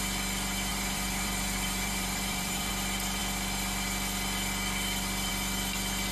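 Steady mechanical hum with a constant low tone, unchanging, and a faint tick near the end.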